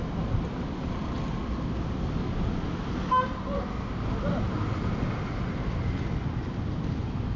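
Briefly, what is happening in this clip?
Steady low road rumble while riding an electric scooter over paved street, with no engine note.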